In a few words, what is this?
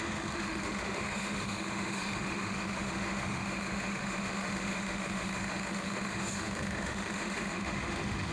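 truck engine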